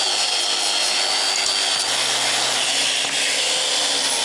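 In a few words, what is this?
angle grinder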